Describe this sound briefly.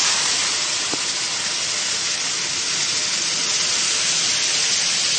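Sugar syrup being poured into semolina roasting in hot ghee in a frying pan, the hot fat hissing and sizzling steadily as the liquid hits it.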